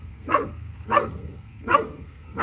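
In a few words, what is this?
dog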